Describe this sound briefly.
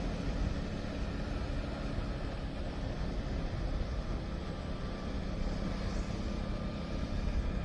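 Motorcycle engine running steadily while riding, with wind and road rumble on the microphone.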